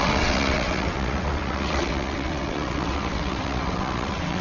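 Steady low rumble of street traffic and city hum.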